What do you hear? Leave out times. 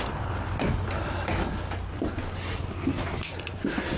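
Footsteps and a few irregular light knocks and clicks over a steady low rumble.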